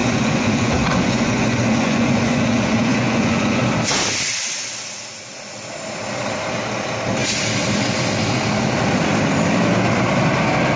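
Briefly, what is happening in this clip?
Mack LEU garbage truck's diesel engine running steadily while its Curotto Can automated arm lifts and empties a cart.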